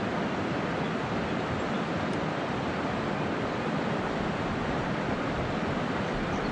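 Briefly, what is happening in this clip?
Steady rushing of river water running over shallow riffles.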